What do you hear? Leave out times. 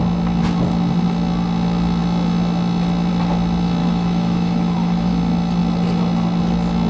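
A steady low hum, made of several constant tones, with a few faint light clicks.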